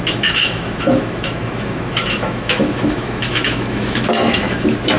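Light metallic clinks and taps as a stainless steel table-tennis net panel is handled and set onto its metal mounting brackets, with one sharper knock about four seconds in.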